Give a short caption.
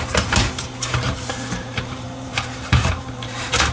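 Irregular clicks and knocks of plastic and metal parts as the Yamaha KXW-S70's double cassette transport assembly is handled and shifted in its chassis, with several sharper knocks spread through.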